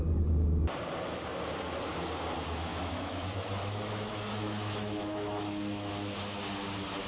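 Engines of a DHC-6 Twin Otter twin turboprop running. First comes a heavy low drone, then about half a second in it cuts abruptly to a steadier, brighter engine whine with a strong hiss.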